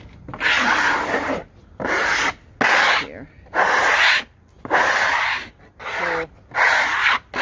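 A hand brush swept in repeated strokes across the fresh-sawn face of a box elder slab, about eight strokes at roughly one a second.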